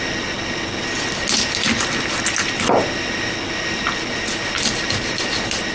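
Kitchen knife cutting into a whole mackerel behind the pectoral fin on a wooden cutting board: a handful of small wet clicks, one louder knock about two and a half seconds in, then a few lighter clicks.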